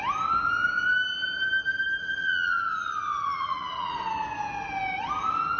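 Police siren in a slow wail, loud: the pitch jumps up sharply, holds high, then slides slowly down, and jumps up again near the end.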